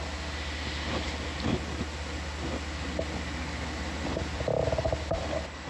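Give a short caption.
Steady low electrical hum on the control-room audio feed, with scattered faint clicks and knocks.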